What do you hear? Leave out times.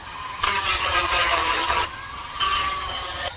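Dremel rotary tool running in several short bursts, its whine bending up and down in pitch as it grinds and sands the cut end of a PVC pipe.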